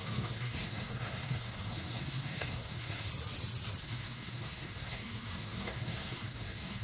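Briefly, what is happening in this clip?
Steady high-pitched drone of insects.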